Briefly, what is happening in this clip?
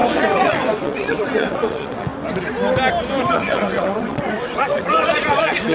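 Several men's voices talking and calling out at once, overlapping and indistinct, from football players on the pitch, with a few short knocks of the ball being kicked.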